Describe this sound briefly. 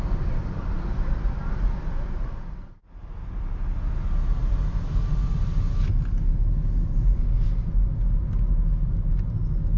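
Low, steady cabin rumble of a BMW 2 Series Active Tourer (F45) with a 1.5-litre petrol engine: engine and road noise heard from inside the car while driving.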